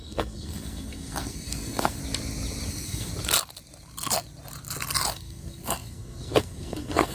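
Crispy deep-fried spinach chips crunching as they are bitten and chewed: a run of sharp, irregular crunches, the loudest about three and a half seconds in.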